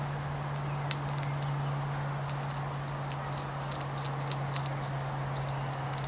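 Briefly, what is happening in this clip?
Young European hedgehogs crunching and chewing dry food pellets: an irregular scatter of sharp little clicks and smacks.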